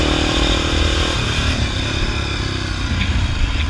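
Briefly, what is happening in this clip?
Motorcycle engine running while riding on a dirt road, its note rising and falling several times with throttle changes, over a steady low rumble.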